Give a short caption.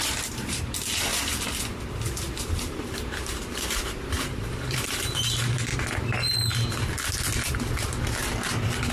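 Paper burger wrapper crinkling and rustling as it is unfolded by hand, a string of crackles.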